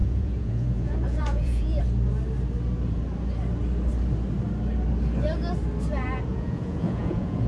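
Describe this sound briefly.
Vienna U-Bahn train standing at a platform.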